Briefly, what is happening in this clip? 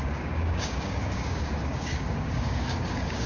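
A large umbrella being unfastened and opened.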